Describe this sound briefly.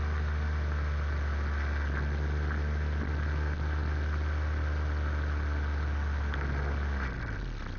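Sea-Doo XP jet ski's 787 cc two-stroke twin engine running at a steady pace under way, with water rushing past the hull.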